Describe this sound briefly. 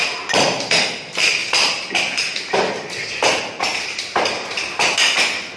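A pair of nunchaku swung in both hands.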